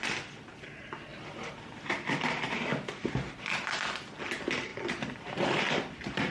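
Parcel packaging being torn open and handled by hand: irregular rustling and tearing with scattered sharp clicks.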